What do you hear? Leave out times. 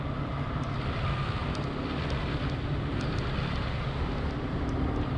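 A vehicle engine running steadily under even road and wind noise while driving through city traffic.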